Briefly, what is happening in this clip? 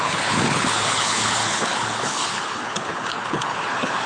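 Steady road-traffic noise.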